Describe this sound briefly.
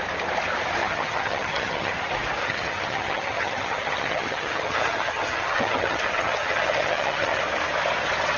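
Small waterfall: thin streams of water falling down a rock face and splashing into a shallow pool, a steady trickling splash.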